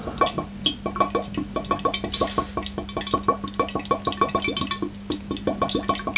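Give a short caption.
HHO (hydrogen-oxygen) gas from an electrolysis cell bubbling up through water: a rapid, continuous patter of small bubble pops. A steady low hum runs underneath.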